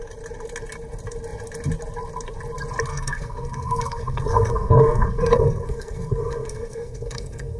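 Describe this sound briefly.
Muffled underwater sound through a camera housing.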